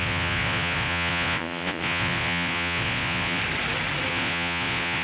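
Red chili balado sauce sizzling and bubbling steadily in a wok on the stove, frying down. About one and a half seconds in there are two sharp knocks close together.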